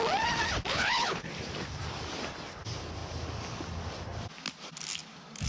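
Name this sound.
zipper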